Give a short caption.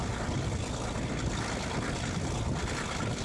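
Diesel locomotive engine running steadily under load close by, with a dense rush of wind and wheel noise from the moving train.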